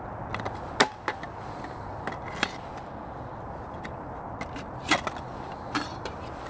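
Scattered clicks, clinks and knocks of small camp cooking gear being handled and set out: pieces of a nesting cook set, a small canister stove and its fuel.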